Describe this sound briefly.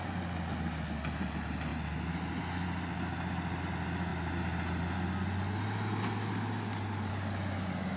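Crawler bulldozer's diesel engine running steadily as the machine pushes and grades dirt, its pitch shifting up and down several times as the load changes.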